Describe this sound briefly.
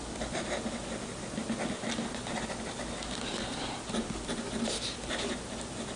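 Steel fountain-pen nib of a Sheaffer 330 writing on smooth Rhodia paper: faint, irregular scratching of pen strokes forming letters.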